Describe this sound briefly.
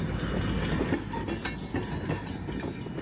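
Diesel freight train passing.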